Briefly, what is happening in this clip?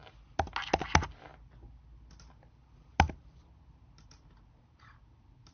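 Computer keyboard keystrokes.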